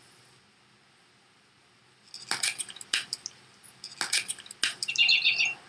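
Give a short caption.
Plastic clicking from a Respimat soft mist inhaler being primed over and over: the clear base twisted with runs of ratchet clicks until it clicks into place, the cap flipped, and the dose release button pressed with a sharp click, in three rounds. A few short high squeaks come in among the clicks.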